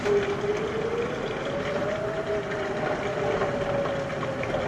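Outdoor tornado warning sirens wailing, a low tone that slowly rises and falls, with two tones at slightly different pitches overlapping.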